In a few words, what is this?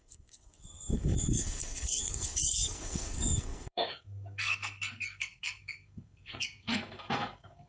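mouse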